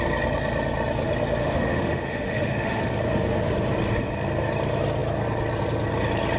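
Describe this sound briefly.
Engine of a passenger tour boat running steadily close by at the ferry pier, a continuous mechanical hum.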